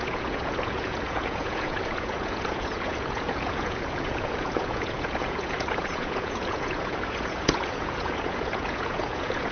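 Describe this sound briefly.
Steady rush of a mountain river, with a few sharp pops from a crackling campfire.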